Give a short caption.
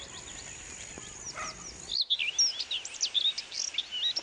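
Small birds chirping and twittering in repeated bursts of quick high notes, with short quiet gaps between the bursts.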